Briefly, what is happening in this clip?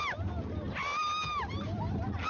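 Roller coaster riders screaming: a string of long, high-pitched screams from several voices, one after another and sometimes overlapping, over a steady rush of wind noise on the microphone.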